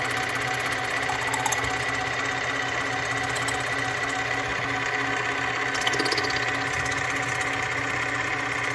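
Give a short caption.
Handheld water flosser's pump motor buzzing steadily while its tip sprays water inside the mouth.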